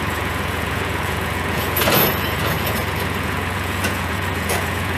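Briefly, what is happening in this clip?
International Harvester tractor engine running at a steady speed, hooked to a PTO wood chipper.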